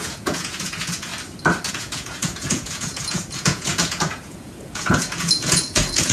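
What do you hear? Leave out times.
A cat digging in cat litter inside a plastic top-entry litter box: a long run of quick, gritty scratches.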